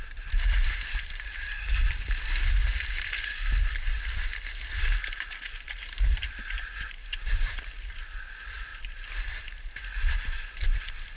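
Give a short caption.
Footsteps going down loose scree.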